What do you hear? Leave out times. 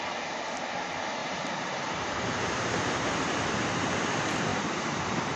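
Steady rushing noise of wind and sea along the sea wall, mixed with the fading rumble of a train moving away down the coastal line.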